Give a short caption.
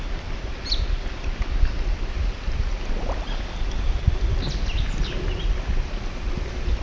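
Outdoor ambience: a steady low rumble with uneven swells, and a few brief high chirps from birds scattered through it.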